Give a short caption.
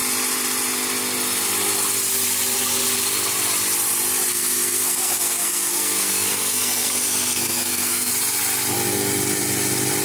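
Walk-behind power trowel's small engine running steadily as its spinning blades float the wet concrete slab.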